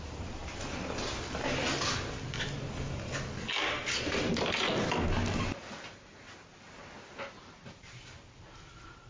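Hotel room door being unlocked with a key card and opened: clicks and knocks from the lock and handle, loudest about three and a half and four and a half seconds in, then quiet room tone.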